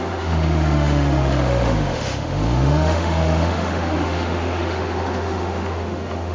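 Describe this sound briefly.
Diesel engine of a John Deere CT322 compact track loader running hard as it pushes dirt and brush with its bucket.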